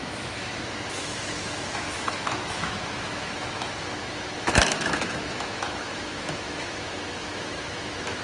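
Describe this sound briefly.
Steady factory machinery noise from a pneumatic PE pipe-processing machine, broken by short bursts of compressed-air hiss from its air cylinder.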